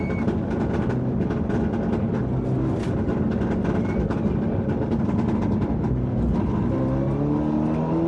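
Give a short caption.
Inside the cabin of a Mitsubishi Lancer Evo 7 rally car at stage pace, its turbocharged four-cylinder engine runs hard.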